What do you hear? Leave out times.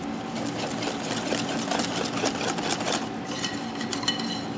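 Wire whisk beating liquid batter in a glass bowl: continuous wet swishing with the wires ticking and clinking against the glass.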